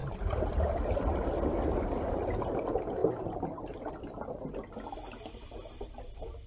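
Running water, a continuous rushing noise, with a brighter, higher hiss added from about four and a half to six and a half seconds in.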